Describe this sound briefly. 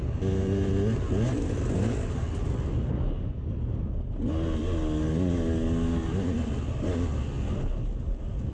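KTM 200 XC-W two-stroke single-cylinder dirt bike engine revving up and down as the bike is ridden hard off-road, with rushing wind on the microphone.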